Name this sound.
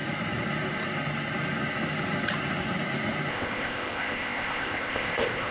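appliance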